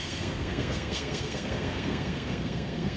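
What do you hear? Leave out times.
Freight train cars rolling over a railroad diamond crossing: a steady rumble with the clatter of wheels striking the crossing, and wheel squeal at times.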